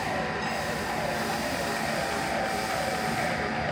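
Machine-shop machinery running steadily and loudly, with a falling whine that repeats about every three-quarters of a second.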